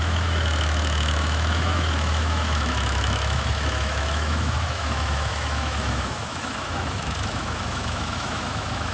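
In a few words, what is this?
tractor engine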